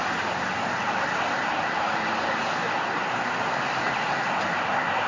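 Steady street traffic noise, an even rush of vehicles with no distinct event.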